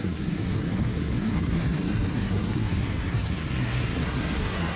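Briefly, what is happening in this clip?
Wind buffeting the microphone as a low, gusty rumble over the hiss of ocean surf on the beach.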